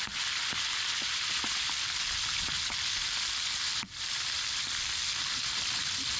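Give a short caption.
Milkfish steaks frying in a pan of hot oil.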